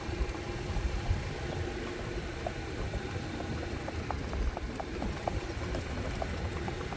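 Steady low rumble, most likely wind on the microphone, over light clicks of a horse's hooves on sand as it moves in the smooth ambling revaal gait (rewal chaal). The clicks come a few times a second, plainer in the second half.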